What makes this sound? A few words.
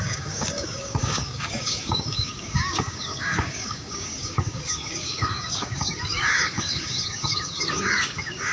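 outdoor ambience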